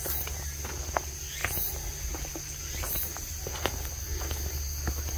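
Footsteps on a hillside trail, irregular scuffs and crunches, over a steady high-pitched buzzing of insects.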